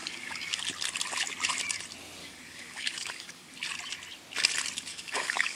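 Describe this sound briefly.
Water trickling and sloshing, mixed with irregular short clicks and rustles from handling at the water's edge.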